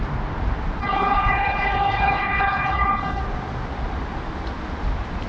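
Electric locomotive horn, the EP1M-606 approaching with its train, sounding one long steady blast of about two and a half seconds starting about a second in, over a low rumble of wind on the microphone.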